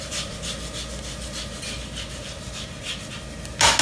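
An orange being zested on a microplane grater: quiet, even rasping strokes, about three a second. Near the end, a couple of loud, sharp knocks on the cutting board.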